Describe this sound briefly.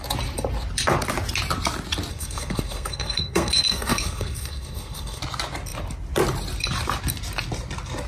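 Metal motorcycle brake shoes clattering as a plastic crate of them is tipped out onto the floor.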